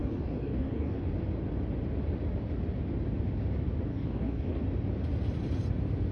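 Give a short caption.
Freight train cars rolling past on the rails, wheels rumbling and clacking steadily.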